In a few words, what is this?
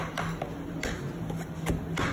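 hammer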